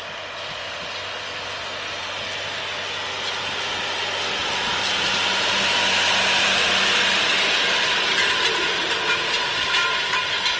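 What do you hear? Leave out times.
Tractor engine pulling a disc harrow through stubble, the discs cutting and turning the soil.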